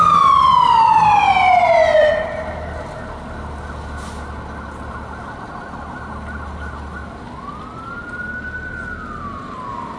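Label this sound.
fire truck siren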